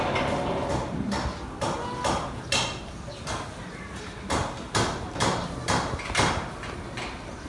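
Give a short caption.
Goats feeding at a shared feed pan.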